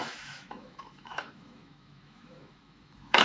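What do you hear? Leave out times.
Hard plastic clicks and rubbing as the Kemei KM-600 clipper's snap-on attachments and comb guard are handled and set into its plastic stand. There are a few sharp clicks.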